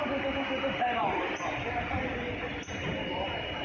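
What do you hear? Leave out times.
Delta-robot case packing line running: a steady machine hum with a thin high whine and scattered clicks.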